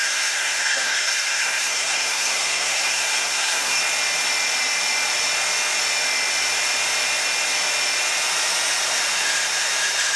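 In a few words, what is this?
bandsaw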